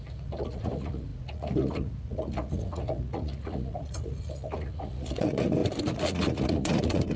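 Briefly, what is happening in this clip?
Striped bass flopping in a landing net on a boat deck.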